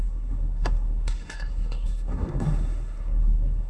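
Trailer soundtrack with a few light metallic clinks and short ringing chime-like tones in the first half, and a brief rustling burst about halfway. A steady low electrical hum runs underneath.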